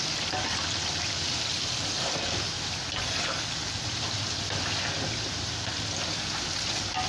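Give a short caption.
Crushed garlic deep-frying in oil in an aluminium wok: a steady sizzle.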